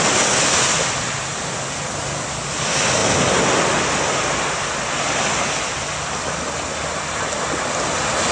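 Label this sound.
ocean waves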